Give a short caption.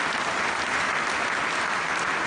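Audience applause in a hall: a steady, dense clapping from many people.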